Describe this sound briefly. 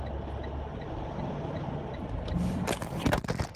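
A vehicle idling with a steady low hum and a faint, regular ticking.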